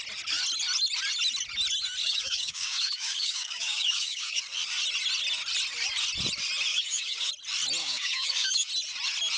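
A large flock of rainbow lorikeets screeching and chattering nonstop as they crowd together to feed, many shrill calls overlapping into one dense din.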